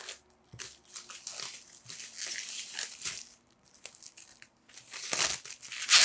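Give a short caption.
Plastic wrap being crinkled and torn off a bundle of books, in irregular rustling bursts.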